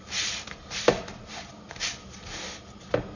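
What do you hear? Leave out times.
Rumali roti being pressed with a dry cloth and turned on a hot upturned frying pan: soft swishes of cloth and bread rubbing on the metal, with several sharp knocks against the pan, over a steady low hum.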